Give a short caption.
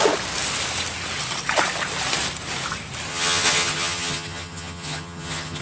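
Shallow swamp water sloshing and splashing as a person wades and works in it by hand.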